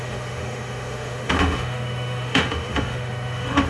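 Steady low hum of an induction cooktop heating a pan of oil, broken by three sharp knocks on the counter or cooktop: about one and a half seconds in, a second later (the loudest), and near the end.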